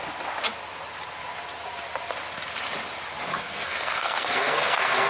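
Jeep creeping along an overgrown trail: a steady hiss with scattered sharp knocks and snaps, then squealing tones that rise and fall, from about four seconds in.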